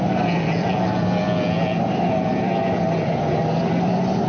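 Formula One tunnel-boat racing outboard engines running hard at speed, a steady high engine note whose pitch wavers slightly; a lower engine tone fades out near the end.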